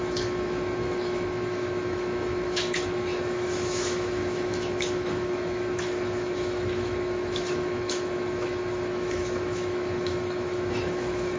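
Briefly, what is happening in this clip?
Steady hum with a constant low tone, over which come scattered short crackles and clicks of tortilla chips being picked over and eaten by hand from plates.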